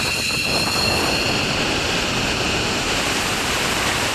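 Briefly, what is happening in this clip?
F-15 fighter's jet engines spooling up.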